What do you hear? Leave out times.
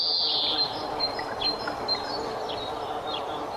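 Birds calling in the countryside.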